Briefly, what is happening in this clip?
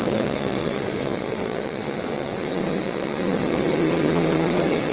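Bugatti Veyron's quad-turbocharged W16 engine running while the car drives along, heard from inside the cabin together with road and wind rumble.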